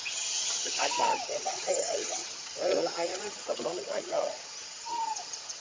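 Macaques calling: a run of short, wavering high squeals, then a single arched coo about four and a half seconds in, over a steady high hiss.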